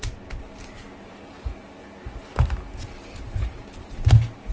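Trading cards and a clear rigid plastic card holder being handled: light clicks and rustles, with a sharper knock about two and a half seconds in and the loudest knock, with a dull thump, a little past four seconds.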